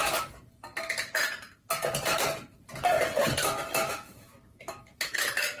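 Ice cubes being picked out of a metal ice bucket and dropped into a tall glass, clattering and clinking in five or six short bursts; the cubes are frozen together in the bucket.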